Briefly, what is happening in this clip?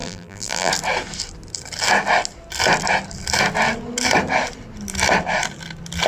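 Kitchen knife slicing spring onions on a wooden chopping board.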